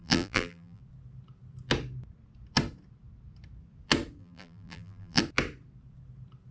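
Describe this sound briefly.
Lutron Diva LED+ paddle dimmer switch clicked repeatedly, about ten sharp clicks, some in quick pairs as the paddle is pressed and let go. The owner finds this paddle loose in its frame and cheap-feeling.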